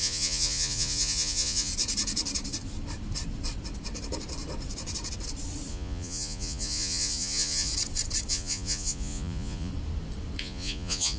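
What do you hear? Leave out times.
Green marker scribbling quickly back and forth on paper, colouring in, in long stretches of rapid strokes broken by short pauses.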